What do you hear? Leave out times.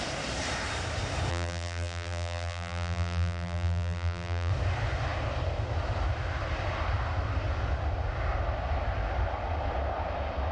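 Airbus A330-200's twin jet engines spooling up to takeoff thrust.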